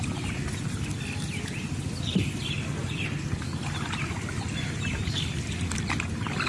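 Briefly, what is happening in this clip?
Small wooden boat being poled through water thick with water hyacinth: a steady low rush of water and movement.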